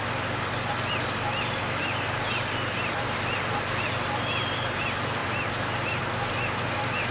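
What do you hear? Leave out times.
Steady hiss and low hum of aquarium air and filtration equipment.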